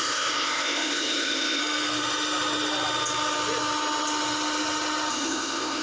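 Handheld electric cloth cutting machine running steadily with an even motor whine as it is guided through a stacked lay of fabric, with a few faint ticks in the second half.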